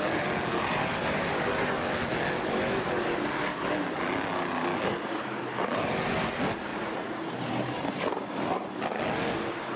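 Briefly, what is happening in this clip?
Monster truck engine revving loudly and continuously as the truck drives over crushed cars and spins donuts on the arena floor.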